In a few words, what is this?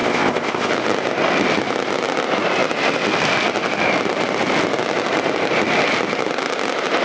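fireworks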